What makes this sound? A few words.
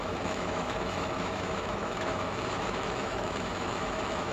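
propane torch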